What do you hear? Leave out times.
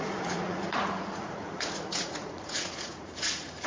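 A sheet of 150-grit sandpaper being folded and creased by hand, its stiff backing crackling and scraping in irregular snaps.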